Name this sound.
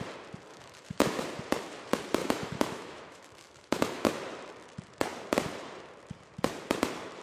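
fireworks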